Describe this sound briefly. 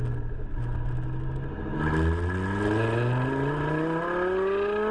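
Audi R8 exhaust heard close to the tailpipe under hard acceleration.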